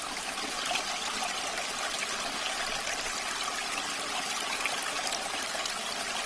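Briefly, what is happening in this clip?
Tabletop water fountain running: water trickling steadily down its stepped tiers into the bowl.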